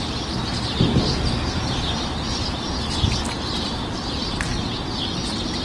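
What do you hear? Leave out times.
Small birds chirping steadily in the background, over a low outdoor rumble.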